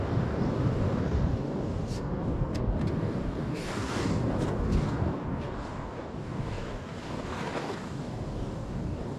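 Surf washing up the sand and wind buffeting the microphone, with a few sharp clicks and a scrape of a perforated metal sand scoop digging into wet sand around the middle.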